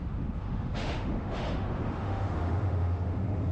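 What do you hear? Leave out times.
Truck driving, heard from the outside with steady road and wind noise.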